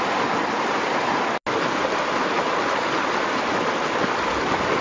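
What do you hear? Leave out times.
Rushing water of a rocky stream with small cascades, a steady even rush.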